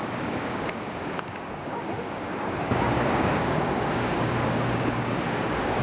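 Sea water sloshing and surging inside a sea cave, with wind buffeting the microphone. About halfway through it turns louder, with a steady low hum of the tour boat's engine underneath.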